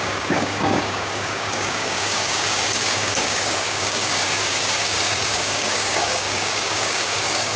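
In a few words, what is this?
frying food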